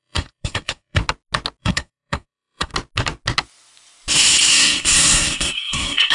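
Buttons on a push-button desk telephone being pressed in quick succession, a run of short plastic clicks about three or four a second. A little past halfway the clicks stop and a steady hiss starts.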